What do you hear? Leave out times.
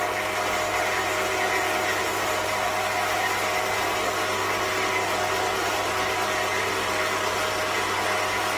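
Axminster MCB115SHD metal-cutting bandsaw running steadily, its blade cutting through a tube clamped in the vise: a constant motor hum under the blade noise.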